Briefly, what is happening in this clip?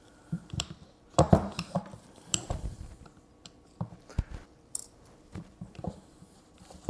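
Screwdriver working tight flathead Phillips screws out of the AZ-GTI telescope mount's encoder disc.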